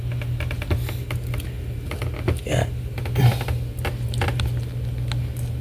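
Light, irregular clicks and taps over a steady low hum.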